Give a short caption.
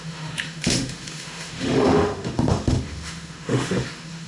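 A person eating soup from a metal pot: a spoon knocking against the pot, and slurping and chewing, heard as scattered short sounds over a steady low hum.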